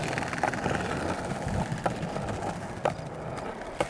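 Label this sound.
skateboard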